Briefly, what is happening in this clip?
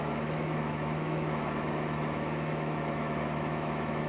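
Case 580 backhoe's diesel engine running, heard from the cab.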